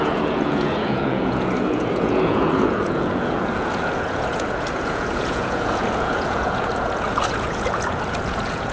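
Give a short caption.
DHC-3 Turbo Otter floatplane's PT6A turboprop running at idle.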